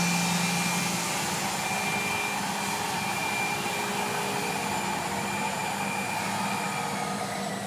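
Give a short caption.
CNC surfboard shaping machine's spinning cutter head machining a foam blank.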